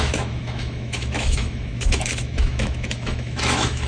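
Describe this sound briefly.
Light scattered clicks, taps and rustles of a rubber brayer and paper being handled on a craft mat.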